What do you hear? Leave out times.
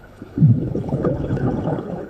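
Scuba diver breathing through a regulator underwater.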